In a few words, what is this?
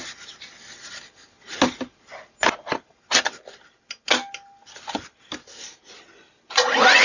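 leaf blower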